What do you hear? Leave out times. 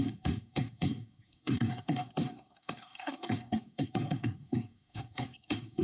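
Chicks pecking at crumbled feed on the plastic floor of a box: rapid, irregular tapping.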